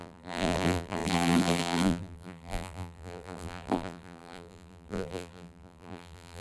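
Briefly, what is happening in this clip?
Cardboard shipping box and boxed glass print bed being opened and unpacked by hand: irregular handling noise of cardboard and packing foam.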